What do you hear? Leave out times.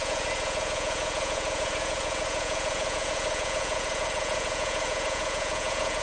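Honda Acty mini truck's engine idling steadily.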